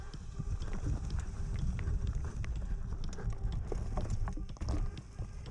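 Foes Mutz fat bike riding fast over dry-leaf-covered singletrack: a steady low rumble from the tyres and wind, with many quick clicks, crackles and rattles from leaves, twigs and the bike.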